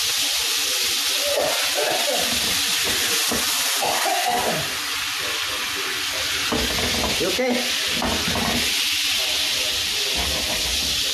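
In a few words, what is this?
frying pan sauce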